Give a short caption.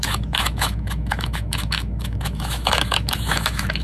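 Thin paper being scrunched and worked in the hands, crisp crinkling and crackling in irregular bursts as the sheet is distressed to look beaten up.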